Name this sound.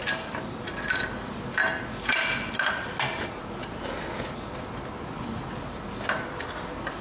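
metal tools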